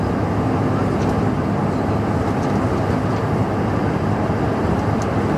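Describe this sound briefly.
Steady in-flight cabin noise of a Bombardier CRJ-700 regional jet: the rush of air along the fuselage mixed with the drone of its rear-mounted GE CF34 turbofan engines, with a faint steady hum underneath.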